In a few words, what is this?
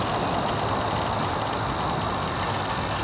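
cricket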